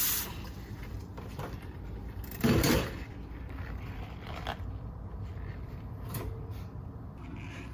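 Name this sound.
water tap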